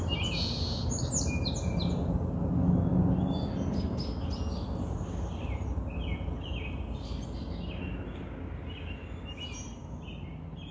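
Small birds chirping and singing in many short, overlapping calls over a low, steady background rumble. The whole thing fades out gradually toward the end.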